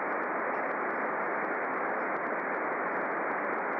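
Steady receiver hiss from a Kenwood transceiver in SSB mode on the 23 cm (1296 MHz) band, dull with no treble. The receiver is listening for the other station's reply over the Earth-Moon-Earth path, and no signal is heard yet.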